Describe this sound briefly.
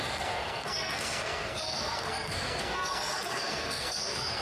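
Indoor basketball game: a basketball bouncing on a hardwood gym floor amid players' shouts and footfalls, all echoing in a large gymnasium.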